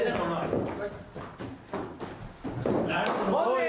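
People talking, with a single sharp crack of a cricket bat striking the ball about three seconds in.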